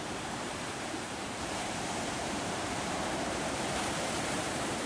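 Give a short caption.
Ocean surf breaking and washing over shoreline rocks: a steady, loud rush of waves.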